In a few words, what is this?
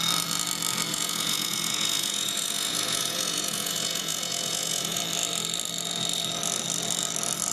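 model aircraft engine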